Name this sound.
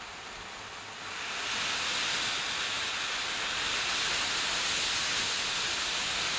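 steam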